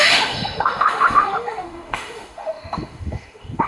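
A child's loud laughter fades out in the first half second. Then come quieter children's voices calling out at a distance, with a few sharp knocks in between.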